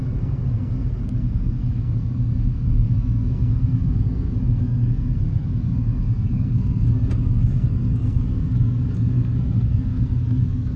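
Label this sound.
car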